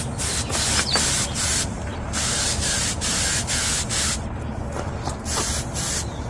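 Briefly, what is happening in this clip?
Air-powered paint spray gun hissing in many short bursts as the trigger is pulled and released, laying paint onto a steel mower deck. Under it, a steady low rumble of wind on the microphone.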